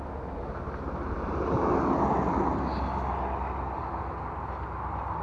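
Road traffic: a car passing on the road, its tyre and engine noise swelling about one and a half seconds in and then slowly fading, over a steady low rumble.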